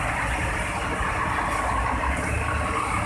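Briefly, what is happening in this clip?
Scania P380 truck's diesel engine running steadily at low speed under heavy load, hauling a multi-axle trailer with an outsized cargo.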